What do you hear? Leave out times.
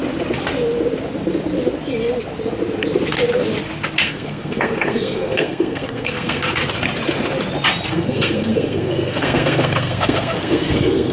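A flock of domestic racing pigeons cooing, many low, bending coos overlapping without a break.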